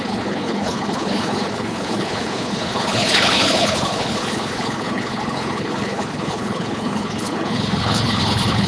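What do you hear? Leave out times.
Auto-rickshaw (tuk-tuk) engine running steadily, heard from inside the cab with road noise.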